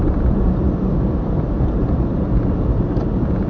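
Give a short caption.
Motor vehicle engine running steadily, a low drone with a rumble beneath it.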